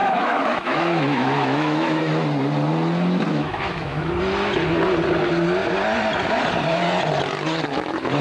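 Ford Escort RS Cosworth Group A rally car's turbocharged four-cylinder engine at full throttle, its pitch climbing and then dropping back several times as it runs through the gears. The sound is cut together from separate passes, with a change about three and a half seconds in.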